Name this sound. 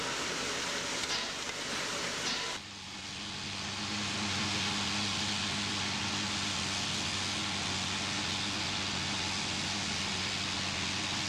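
steam locomotive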